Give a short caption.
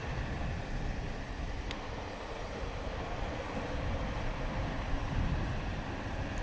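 Yellow diesel railcar train on the Yodo Line passing along an embankment.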